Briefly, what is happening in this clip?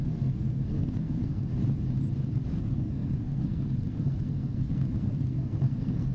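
Cabin noise inside a Boeing 777-300ER on descent: a steady, loud low rumble of airflow and engines.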